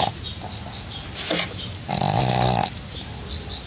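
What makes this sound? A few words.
dog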